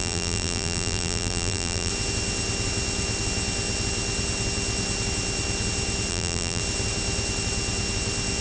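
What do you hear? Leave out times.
Steady hiss and low hum of blank videotape playing after the recording has stopped, with a few faint steady tones.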